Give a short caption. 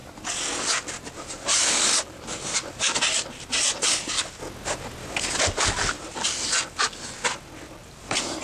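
Steel drywall taping knife scraping and smoothing joint compound over a drywall patch, in many short, irregular strokes.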